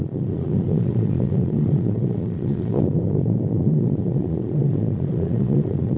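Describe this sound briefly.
Steady low rumbling noise with no breaks, like wind buffeting a microphone, from the outdoor camera footage of the volcano.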